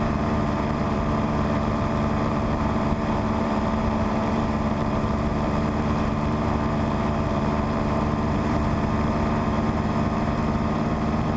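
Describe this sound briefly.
Paramotor engine and propeller running steadily in flight, one even drone that holds the same pitch throughout.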